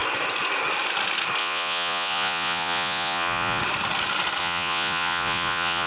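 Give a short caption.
Wooden-framed scroll saw running steadily, its fine blade cutting up and down through a thin carved wooden plate along the Arabic lettering: a continuous, even sawing noise.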